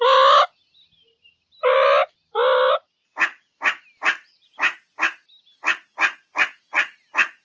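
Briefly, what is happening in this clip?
Meerkat calls.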